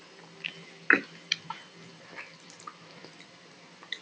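Fingers mixing rice and dal on a steel plate: soft wet squishing and small ticks, with one sharp tap against the plate about a second in. A faint steady low hum runs underneath.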